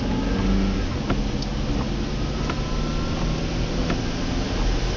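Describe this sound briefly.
Car engine idling in stopped traffic, heard from inside the cabin, with scattered light ticks.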